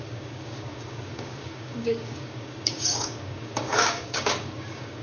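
Metal forks scraping and clinking against a nonstick pan as spaghetti in tomato sauce is tossed, in scattered clusters about two and a half to four and a half seconds in, over a steady low hum.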